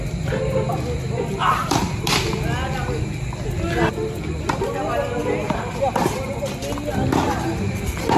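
Tennis ball being struck by rackets and bouncing on a hard court during a rally: a few sharp pops, two close together about two seconds in and two more, further apart, in the second half.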